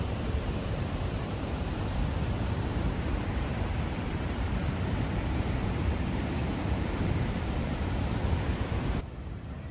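Horseshoe Falls at Niagara Falls, a steady rushing of falling water. About nine seconds in it drops to a quieter rush.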